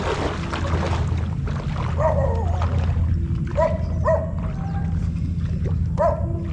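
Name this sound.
dog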